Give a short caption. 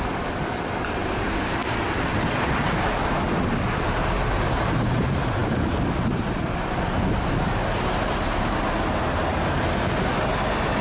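Okayama Electric Tramway streetcar running along street track, heard from aboard: steady running noise of wheels and motors.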